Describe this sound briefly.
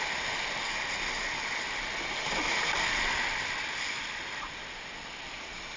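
Whitewater rapid rushing steadily around an open canoe, heard close to the water from the boat.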